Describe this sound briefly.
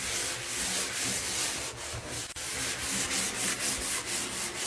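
Sink-cleaning sounds in short clips with abrupt cuts: water running from a tap into the basin and a brush scrubbing its surface.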